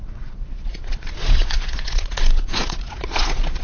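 A foil trading-card pack wrapper being torn open and crinkled by hand, starting about a second in, in a run of crackly rustles that peak near the end.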